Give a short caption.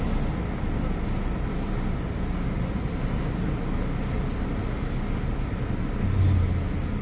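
Cabin noise of an MTR M-Train electric multiple unit running through a tunnel: a steady, loud rumble of wheels on rails and running gear.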